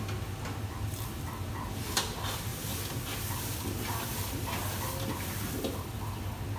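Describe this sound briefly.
Food frying in a wok over a high gas flame, sizzling in swells as it is tossed, with a metal ladle knocking and scraping against the wok.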